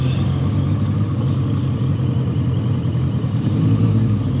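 Motorcycle engine running at low speed in city traffic, with a slight rise in engine speed about four seconds in as the bike pulls away.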